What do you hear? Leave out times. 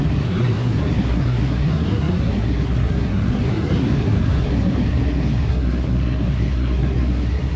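Harbour ferry underway at cruising speed: a steady low drone of its engines, with water rushing and churning in the wake.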